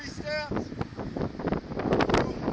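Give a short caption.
Wind buffeting the microphone.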